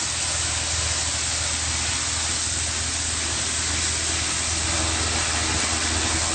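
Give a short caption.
Pressure washer running continuously: a steady low motor hum under the hiss of the high-pressure jet spraying onto concrete.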